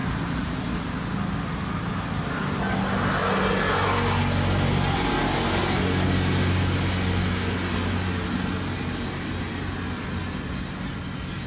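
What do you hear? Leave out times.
Motor vehicles going past.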